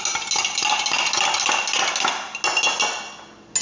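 Metal spoon stirring powder into water in a glass mason jar, clinking rapidly against the glass. The stirring stops about three seconds in, with one more clink near the end.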